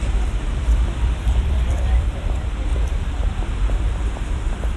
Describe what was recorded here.
Centre of the city, usually crowded. The recording done on a rainy day so the city life (noise) is less vivid than usual. Recorded on a Tascam DR-05 with Roland CS-10EM in-ear binaural microphones.